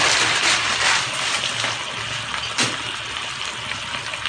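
Chicken breast fillets sizzling and crackling in a nonstick frying pan, a little louder in the first second, with one sharp click about three seconds in.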